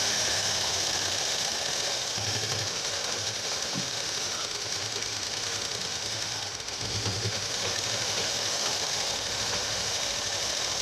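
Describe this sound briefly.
Black domestic sewing machine running fast and steadily, the needle stitching through dark cloth in a rapid, even rhythm.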